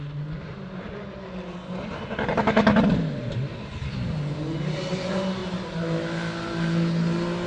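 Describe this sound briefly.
Mini jet boat's engine running hard on the river, the pitch climbing and dropping as it revs.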